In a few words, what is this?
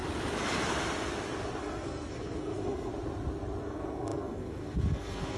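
ocean waves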